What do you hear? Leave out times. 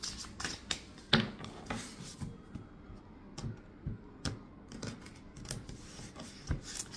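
A deck of tarot cards being shuffled and handled: quiet, irregular clicks and slides of card against card.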